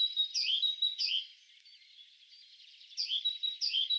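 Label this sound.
songbird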